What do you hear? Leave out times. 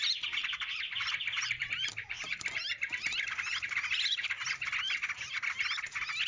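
Yellow-vented bulbuls chattering busily in a bird-lure recording: many overlapping bubbly calls in a dense, unbroken stream.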